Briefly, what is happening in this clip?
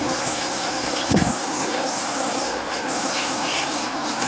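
A yo-yo worked through string tricks: faint string and yo-yo noise over steady background hiss.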